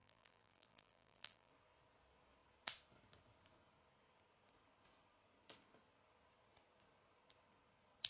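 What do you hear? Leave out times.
Small plastic Lego pieces clicking as they are handled and pressed together: scattered sharp clicks.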